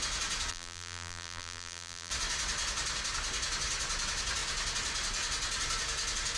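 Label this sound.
bale elevator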